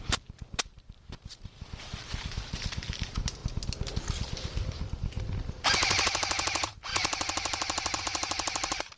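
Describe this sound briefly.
Airsoft guns firing rapid full-auto bursts, a fast run of sharp clicks.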